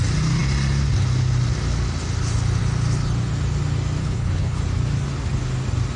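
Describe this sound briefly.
Small ATV engine running at part throttle, its pitch rising and falling as the rider eases on and off.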